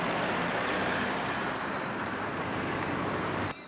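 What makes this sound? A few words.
road traffic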